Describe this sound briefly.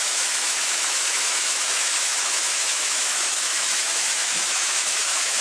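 Steady rushing and splashing of churned water at the surface of a koi pond, an even hiss with no single splashes standing out.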